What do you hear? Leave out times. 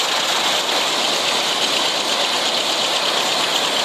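Old tractor engine running steadily under load, pulling an International 990 haybine that is cutting hay. The mower-conditioner's header mechanism rattles along with the engine, heard from the operator station.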